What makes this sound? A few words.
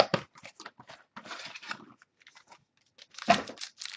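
card box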